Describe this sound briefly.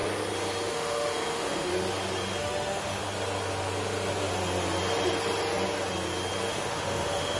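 Upright bagless vacuum cleaner running steadily with a thin high whine, pushed back and forth over a rug runner.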